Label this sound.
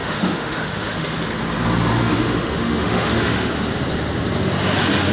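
traffic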